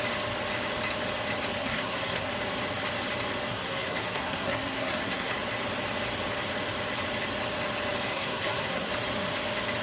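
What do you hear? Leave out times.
A workshop machine's electric motor running steadily with a constant hum.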